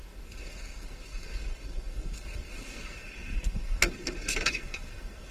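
A hooked pike thrashing at the surface beside a small boat, with a few sharp splashes about three and a half seconds in, over a steady low rumble of wind on the microphone.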